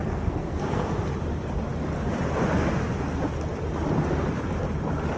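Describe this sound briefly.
Wind buffeting the microphone, rising and falling in gusts, over the steady wash of harbour water.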